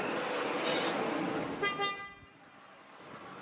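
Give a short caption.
Diesel locomotive drawing closer, its engine growing steadily louder.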